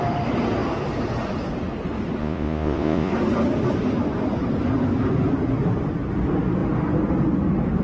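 Jet engines of a formation of military aircraft, a large jet with fighter jets, flying low overhead: a steady roar that swells about two and a half seconds in and holds.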